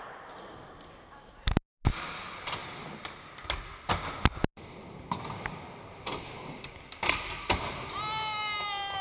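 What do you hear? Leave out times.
Skateboard wheels rolling on a smooth skatepark floor and ramps, broken by sharp clacks of the board popping and landing. Several abrupt cuts.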